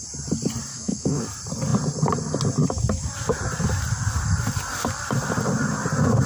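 Steady high drone of insects, with irregular rustling and small knocks from moving through ferns and handling the phone.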